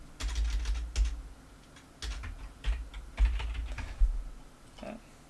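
Typing on a computer keyboard: a run of irregular single keystrokes, each a sharp click with a dull thud beneath it, as a material name is entered.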